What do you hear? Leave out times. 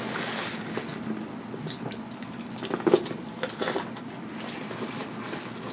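Close-miked eating of corn on the cob: wet mouth and lip sounds.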